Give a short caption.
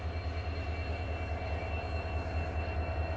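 Indian Railways WDP-4D diesel-electric locomotive's two-stroke V16 engine idling at a standstill: a steady, fast-pulsing low throb with a thin high whine above it.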